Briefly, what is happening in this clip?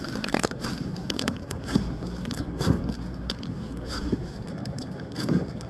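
Butter slime being kneaded and stretched in the hands close to the microphone: scattered sticky clicks and crackles.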